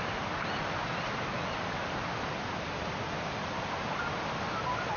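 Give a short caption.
Steady outdoor wind-and-water ambience on a reservoir shore.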